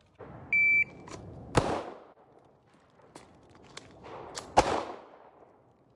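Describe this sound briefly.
Pistol shots at an outdoor range.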